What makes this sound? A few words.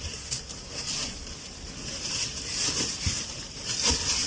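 straw rustling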